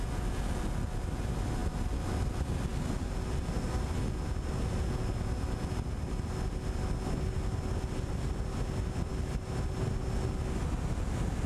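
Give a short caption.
Motor and propeller of a small FPV aircraft whining steadily, heard from its onboard camera under heavy wind rush.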